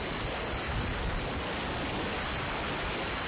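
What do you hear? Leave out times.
Steady rushing road and wind noise of a car driving at speed, with a thin steady high tone over it.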